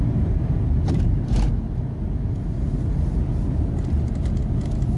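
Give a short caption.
Steady low rumble of a car driving on an unsealed dirt road, heard from inside the cabin.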